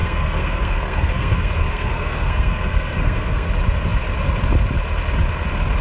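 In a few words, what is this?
tractor engine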